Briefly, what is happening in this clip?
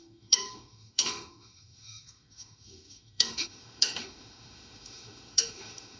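Small dried prawns being roasted in a hot kadhai and stirred with a spatula. Scattered knocks and scrapes of the spatula against the pan.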